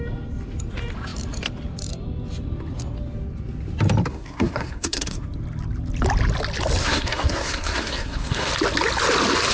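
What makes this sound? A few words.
fish splashing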